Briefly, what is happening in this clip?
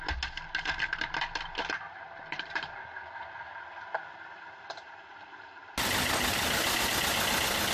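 A car tyre rolling slowly over plastic toy cars on wet asphalt.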